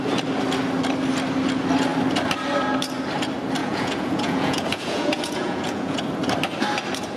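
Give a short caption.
Motor-driven buffing wheel polishing an aluminium pressure-cooker lid: a loud steady rushing noise with a thin high whine.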